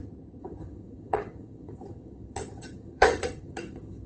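A few short, light clinks and knocks of kitchenware as a bowl of thick chocolate fudge icing is tipped and poured over a sheet cake. The loudest comes a little after three seconds.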